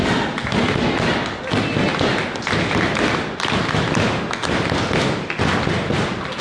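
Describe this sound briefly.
A crowd clapping and slapping the ring apron: a dense, irregular run of sharp slaps and thuds, with voices underneath.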